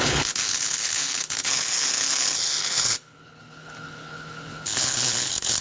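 Two bursts of arc welding, a steady crackling hiss. The first lasts about three seconds and the second about a second and a half, with a faint low hum between them.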